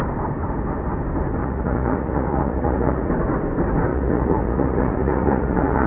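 Three-cylinder steam locomotive LNER A3 60103 Flying Scotsman working hard uphill with a heavy train: its exhaust beats blur into a steady, rough rumble.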